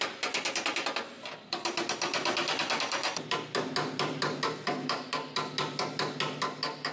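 Rapid, evenly spaced hammer blows on the steel of a pickup bed's wheelhouse and mounting structure, several strikes a second, with a brief pause a little under one and a half seconds in.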